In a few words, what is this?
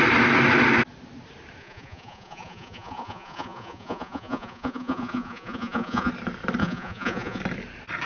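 kettle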